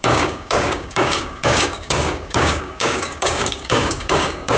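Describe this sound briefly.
A spoon scraping and clicking in a plastic tub of charcoal and sodium carbonate.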